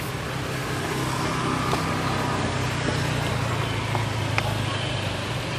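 A motor vehicle's engine running with a steady low hum that swells a little through the middle, with a few faint clicks over it.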